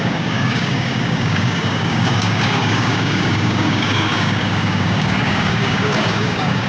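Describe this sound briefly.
Steady roadside background of vehicle traffic with indistinct voices, broken by a few sharp clicks.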